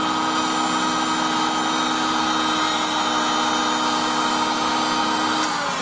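Auto lens groover running steadily while it cuts a groove around the edge of an eyeglass lens, a whine of several steady tones. About five seconds in it is switched off and the whine falls in pitch as the motor winds down, the lens having made its two full turns.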